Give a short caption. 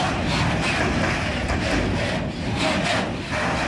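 Freight wagons rolling slowly past close by: a steady rumble of steel wheels on the rails, with irregular clanks and rattles from the wagons.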